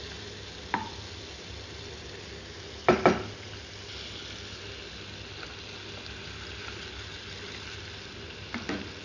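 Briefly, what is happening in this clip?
Shrimp sizzling in a frying pan as they are stirred with a wooden spatula: a steady frying hiss that eases off slowly. A few sharp knocks of the spatula against the pan break through.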